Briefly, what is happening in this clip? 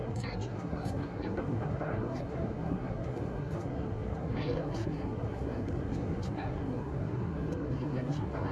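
Steady airliner cabin drone of engine and air noise in flight, with plastic food wrappers crinkling now and then as they are handled.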